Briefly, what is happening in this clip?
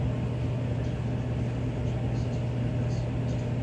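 Miller E2 furnace running in cooling mode: its blower running steadily with a low hum and a wash of air noise, with a few faint scattered ticks.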